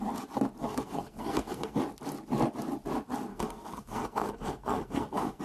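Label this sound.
box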